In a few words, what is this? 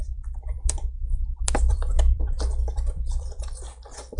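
hand tool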